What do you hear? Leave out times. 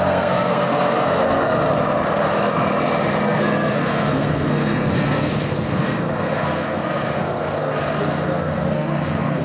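Racing lawn tractor's small engine running at high revs as it laps a dirt track.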